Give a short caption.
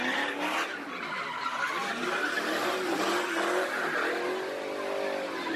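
A car doing donuts.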